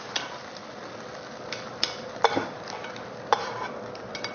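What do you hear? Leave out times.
A metal spoon scraping and tapping against a black frying pan in irregular strokes, scooping curry seafood fried rice into a ceramic gratin dish, over a steady sizzle from the hot rice in the pan.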